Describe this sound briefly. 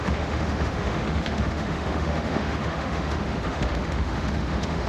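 Motorboat engine humming steadily under a constant rushing noise, with faint scattered ticks through it.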